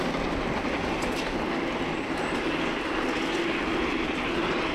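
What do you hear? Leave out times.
Steady rolling noise of a mountain bike being ridden, with a few sharp clicks from the bike.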